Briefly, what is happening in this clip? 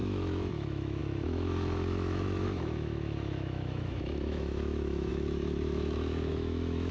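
Engine of an off-road race machine ridden hard, its pitch rising and falling over and over as the throttle opens and closes and it shifts gears.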